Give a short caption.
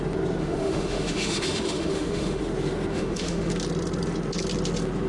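Water trickling from the tap of a plastic jerrycan and splashing onto the pavement while soapy hands are rubbed and rinsed and a plate is washed under the stream.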